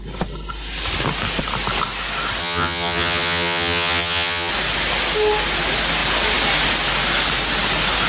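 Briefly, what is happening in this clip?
Audience applauding.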